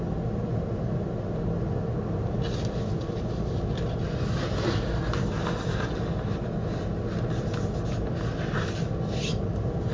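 Cardboard record jacket and paper inner sleeve rustling and scraping in the hands as a vinyl LP is slid out, in irregular bursts from about 2.5 s in until near the end, over a steady low hum.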